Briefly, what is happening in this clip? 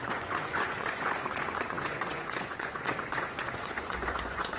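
A crowd clapping, breaking out suddenly and continuing as a dense, steady applause.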